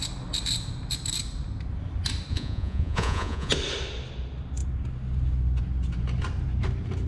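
Ratchet wrench clicking in short runs as it loosens the oil drain bolt of a motorcycle engine, followed by scattered knocks and scrapes of metal.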